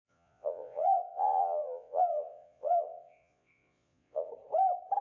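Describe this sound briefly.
Spotted dove (tekukur) cooing.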